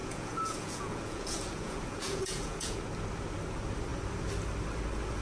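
Steady room hum under a few brief clicks and crunches of people hurriedly eating pani puri, crisp puris being bitten and handled over steel plates.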